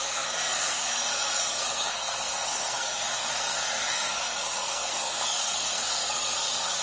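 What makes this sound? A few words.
heat gun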